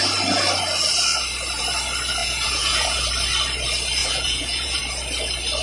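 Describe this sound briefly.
Borewell drilling rig running steadily: a low engine and compressor drone with the hiss of compressed air blowing dust and water out of the bore.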